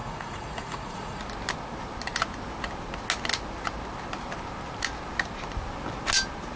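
A lithium-ion battery pack being fitted to a Canon iVIS HF R30 camcorder: a scatter of small plastic clicks and scrapes as it is slid into the slot, then one loud sharp click a little after six seconds in as it latches into place.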